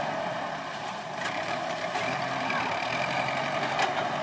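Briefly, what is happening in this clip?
Kubota farm tractor's diesel engine running steadily while it drives and works its hydraulic sugarcane grab loader.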